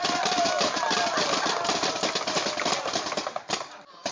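Rapid paintball gunfire, several markers shooting at once with many shots a second, mixed with shouting voices. The firing dies away near the end.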